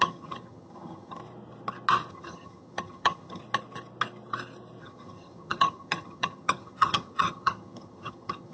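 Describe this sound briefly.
Metal spoon scraping and clicking against a stainless steel bowl while stirring a thick, sticky paste. Each knock leaves the bowl ringing briefly.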